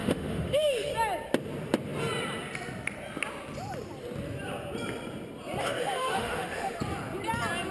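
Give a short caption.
Basketball game in a gymnasium: a ball bouncing on the hardwood court and indistinct shouts from players and spectators.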